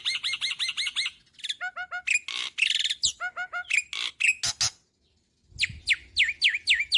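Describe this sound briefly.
Black-winged myna (jalak putih) singing.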